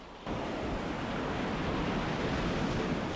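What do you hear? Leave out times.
Loud, steady rush of whitewater river rapids, with wind buffeting the microphone.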